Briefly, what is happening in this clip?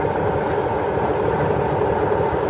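British Rail Class 47 diesel locomotive idling, its Sulzer twelve-cylinder engine giving a steady, unchanging note.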